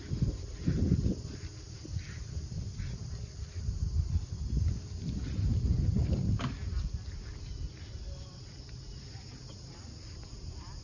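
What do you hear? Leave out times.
Steady high-pitched chorus of insects in summer grass, over a low, uneven rumble.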